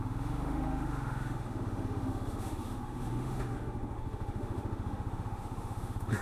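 Royal Enfield motorcycle engine running steadily while riding, a continuous rapid exhaust beat. A brief falling tone comes near the end.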